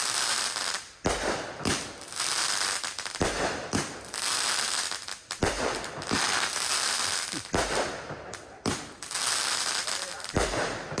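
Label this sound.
firework cake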